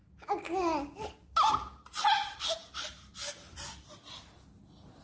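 Baby boy, about eleven months old, laughing: a high squeal about half a second in, two loud bursts of laughter, then a run of shorter laughs that fade away.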